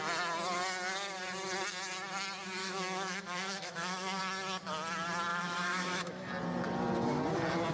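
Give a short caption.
Off-road motorcycle engines racing on a sand course: a loud engine note warbling rapidly up and down as the bikes ride past.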